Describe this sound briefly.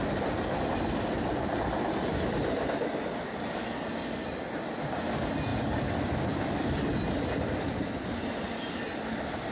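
Autorack freight cars rolling past close by: a continuous rumble and clatter of steel wheels over the rails.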